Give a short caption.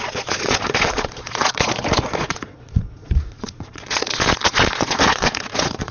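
Foil wrappers of Prizm football-card packs crinkling and tearing as the packs are opened, in four long bursts, with small clicks and taps of cards being handled in between.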